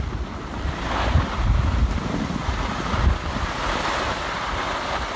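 Skis sliding and scraping over packed snow while wind buffets the microphone. The scraping hiss grows louder about a second in.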